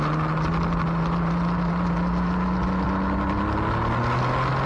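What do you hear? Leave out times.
Triumph Daytona 675's three-cylinder engine running hard on a racetrack.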